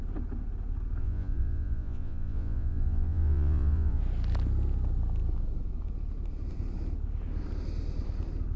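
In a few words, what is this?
motorcycle engine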